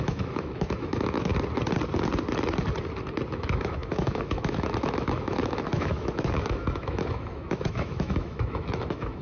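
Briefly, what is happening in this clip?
A fireworks display going off continuously.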